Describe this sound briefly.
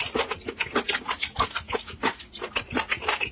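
Close-up mouth sounds of chewing spicy braised octopus.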